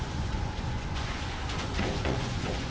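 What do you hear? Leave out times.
Moke open-top car on the move.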